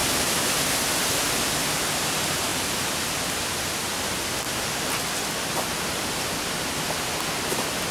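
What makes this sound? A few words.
ambient noise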